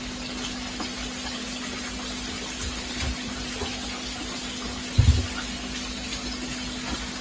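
Steady running, splashing water, as from a pump-fed fish tank, with a low steady hum underneath. A dull low thump sounds about five seconds in, after a smaller one a couple of seconds earlier.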